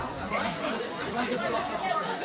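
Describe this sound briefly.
Indistinct chatter of a small group of people talking over one another in a room, with no clear words.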